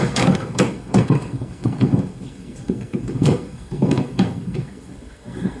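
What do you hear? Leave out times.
Bolt cutters working at a metal padlock on a locker door: a run of irregular clicks, knocks and metal rattles as the jaws grip and shift on the shackle without cutting through it.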